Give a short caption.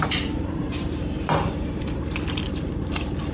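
A metal spoon clinks against a ceramic bowl of diluted tomato paste.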